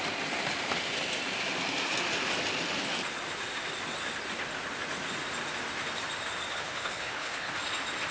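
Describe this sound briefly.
Model diesel locomotive running on a model railway with a rake of coaches: a steady whir from the motor and wheels, with fine clicking over the rail joints.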